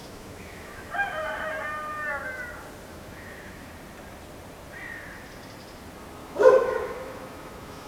Soundscapes > Nature
Early morning countryside atmosphere.